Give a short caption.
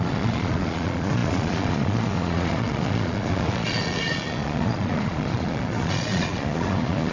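Freight cars rolling past at close range: a steady, loud rumble of steel wheels on rail, broken now and then by short, high-pitched wheel squeals.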